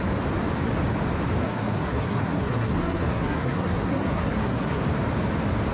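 Steady rush of stream water running over rocks, even and unbroken.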